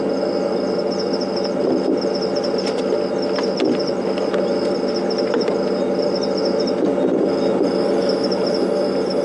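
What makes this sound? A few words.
cricket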